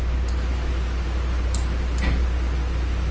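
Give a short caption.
A few sharp, scattered computer mouse clicks, about seven of them, made while drawing a line on an on-screen chart, over a steady low electrical hum.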